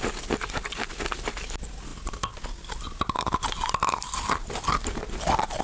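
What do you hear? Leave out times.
Close-miked biting and chewing of a lump of wet chalk: a dense run of crunches and crackles.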